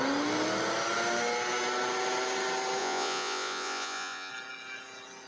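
Router-table router motor spinning up with a rising whine, then running steady at full speed.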